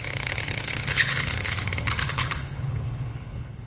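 Black felt-tip marker pen scratching across paper in one long stroke of nearly three seconds, then stopping suddenly.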